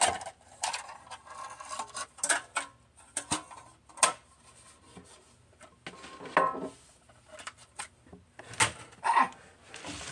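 Handling of a metal Pokémon card tin and its plastic insert tray: irregular light clatter, clicks and rubbing of metal and plastic.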